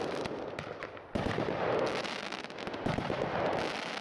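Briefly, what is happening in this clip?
Weco Power Tec PRO 300.1, a single-ignition firework compact of 23 combined batteries, firing without pause. Shots launch one after another with sharp pops and dense crackling over a steady hiss, with brief lulls between salvos.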